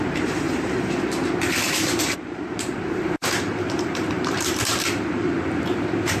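Plastic toy packaging crinkling and rustling in short bursts as it is handled, over a steady low hum. The sound cuts out for an instant about halfway through.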